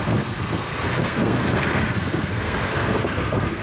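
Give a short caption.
KTM Adventure 250 motorcycle's single-cylinder engine running as the bike rides a rough dirt trail, with wind buffeting the microphone.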